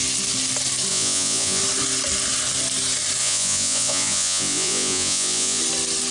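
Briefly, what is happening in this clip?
Chicken pieces sizzling as they fry in chicken fat in a stainless steel pot. A spatula stirs and turns them, scraping and clicking against the pot.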